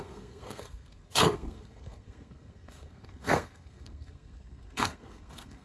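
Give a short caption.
Sharp knocks at irregular intervals.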